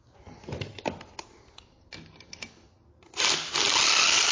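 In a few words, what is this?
impact driver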